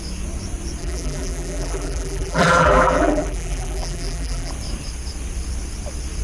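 Crickets chirping in a steady, evenly pulsing rhythm. About two and a half seconds in, a person lets out one loud sighing exhale, lasting under a second.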